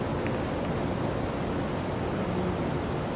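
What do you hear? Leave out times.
Steady outdoor noise: an even rushing haze with a bright high hiss, with no distinct footsteps or calls standing out.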